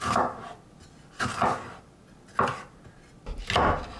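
Kitchen knife slicing bell peppers on a round wooden cutting board: four unhurried cuts, about a second apart, each ending sharply on the board.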